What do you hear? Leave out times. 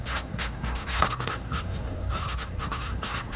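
Scratchy rustling.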